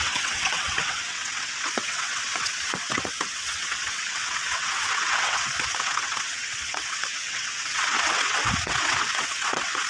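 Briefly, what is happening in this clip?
Steady rain hissing down.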